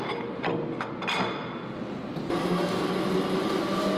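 Factory machinery for processing silicone rubber. A few sharp knocks and clatters come first, then about two and a half seconds in a steady machine hum with a held whine cuts in.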